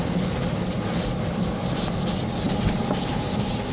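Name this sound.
chalkboard eraser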